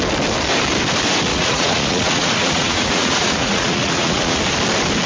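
Wind rushing over the microphone of an open moving vehicle, a loud, steady roar mixed with road and engine noise.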